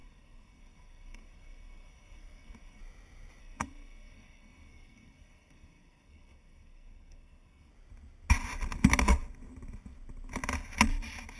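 Handling noise on a GoPro mounted on a selfie pole: two loud bursts of rubbing and scraping, each a second or so long, close together in the second half, over a faint low rumble, with a single click a third of the way in.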